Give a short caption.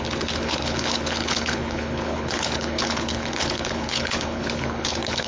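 Foil potato-crisp packet being handled and opened: irregular crinkling and crackling of the foil.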